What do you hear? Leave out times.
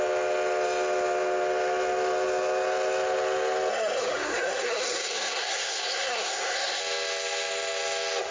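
Steam locomotive's chime whistle blown long and loud, several notes sounding together over a hiss of steam.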